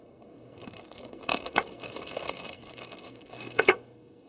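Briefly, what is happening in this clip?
Clear plastic zip bag crinkling and rustling as it is handled, with a few sharp clicks and knocks.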